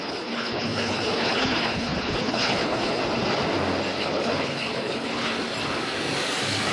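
Rolls-Royce Trent 7000 turbofans of an Airbus A330-900neo at climb thrust just after take-off: a loud, steady jet roar.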